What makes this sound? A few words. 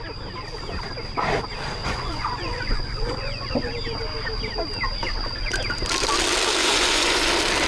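pouring feed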